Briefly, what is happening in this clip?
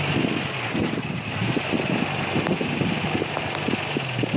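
Lifted 1987 Toyota 4Runner's engine running at low revs as the truck crawls through deep mud ruts, with many short, irregular cracks and clicks over it.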